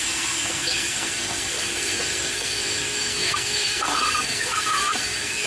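Roosters giving a quick run of short, clucking alarm calls about three and a half seconds in, over a steady background hiss.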